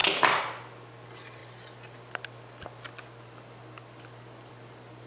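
Handling noise from a camera being lifted off its tripod: a brief scraping rustle about a second long right at the start, then a few light clicks a couple of seconds later, over a steady low hum.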